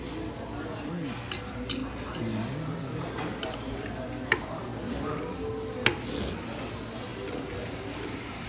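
Metal forks clinking against ceramic plates in a few short sharp taps, the two loudest about a second and a half apart near the middle, over a background of restaurant chatter.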